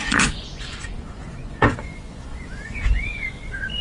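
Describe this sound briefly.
Clicks, taps and knocks of Harper Beatrice 33 boiling stove parts and a screwdriver being handled and fitted together.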